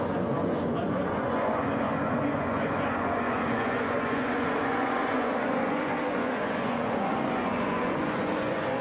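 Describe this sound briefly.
A pack of WISSOTA street stock race cars running their V8 engines at racing speed around a dirt oval track, a loud, continuous blend of engines.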